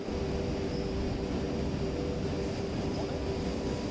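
Loud, steady machinery drone with a few fixed hum tones running through it, under faint background voices.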